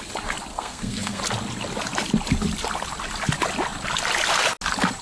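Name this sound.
water splash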